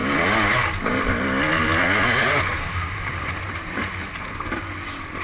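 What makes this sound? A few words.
dirt bike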